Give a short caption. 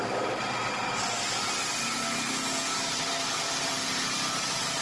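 Lägler Hummel drum floor sander running with its dust extraction, a steady motor hum.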